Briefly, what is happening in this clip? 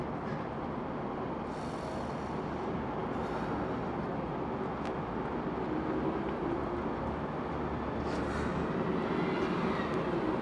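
Steady city traffic noise.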